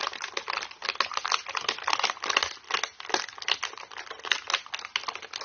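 Thin vacuum-formed plastic blister tray of toy doll-house furniture being handled, crackling and clicking rapidly and irregularly under the fingers.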